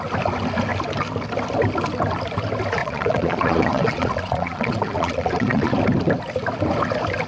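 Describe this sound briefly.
Water gurgling and sloshing against the bow of a moving kayak, picked up close to the waterline; an uneven, continuous sound.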